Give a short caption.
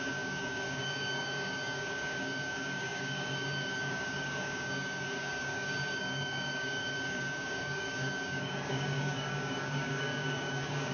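Workforce electric leaf blower running steadily with a high whine, blowing loose cellulose insulation through a wet-dry vac hose into a wall cavity. The whine shifts slightly in pitch a few times.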